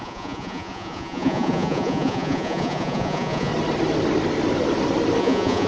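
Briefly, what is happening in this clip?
PACCAR MX-13 inline-six diesel of a semi truck idling steadily, heard from inside the cab.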